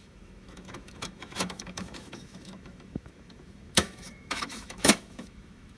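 Plastic clicks and knocks as an HP 805 ink cartridge is pressed into the carriage of an HP DeskJet 2300-series printer and the access door is handled; two sharp snaps about a second apart in the second half are the loudest.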